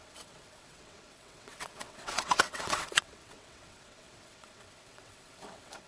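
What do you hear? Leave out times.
Handling noise: scattered light clicks.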